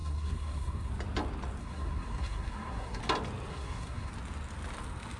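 A low steady rumble underneath two sharp metal clicks of grill tongs against the griddle pan, one a little over a second in and one past the three-second mark.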